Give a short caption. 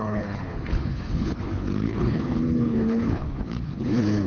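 Yamaha YZ250 two-stroke dirt-bike engine, revving up and down again and again as the rider works the throttle and gears along the trail.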